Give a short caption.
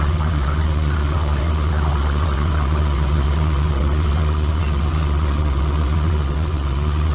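Single-engine propeller airplane's engine and propeller running in cruise flight, a steady low drone heard from inside the cockpit.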